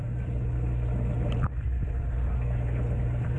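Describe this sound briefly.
Kenmore 587.14132102 dishwasher in its wash phase, heard from inside the tub: water from the bottom wash arm sprays and splashes over the dishes and racks over a steady hum from the wash pump motor.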